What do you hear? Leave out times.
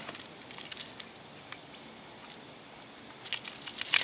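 Rattling, clicking and crinkling from unhooking a snook by hand with a lip-grip tool: two busy spells of rattling.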